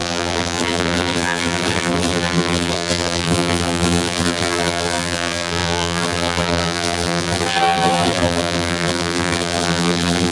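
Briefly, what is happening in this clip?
Skateboard wheels rolling on asphalt, a steady rumbling hiss with wind on the microphone, broken a few times by short sharp clacks of boards popping and landing.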